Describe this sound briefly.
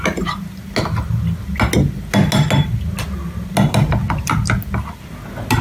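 Metal spoon clinking and scraping against a glass bowl while stirring custard powder into cold milk.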